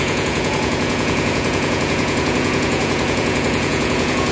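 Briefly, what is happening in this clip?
A train's diesel engine running steadily at idle beside the platform, with a fast, even throb.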